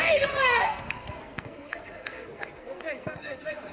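Loud high-pitched shouting on a youth football pitch in the first second, then fainter distant calls from the field with a few faint, sharp knocks.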